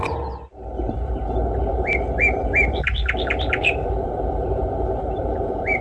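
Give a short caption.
Small birds chirping in quick runs of short high notes over a steady low background noise.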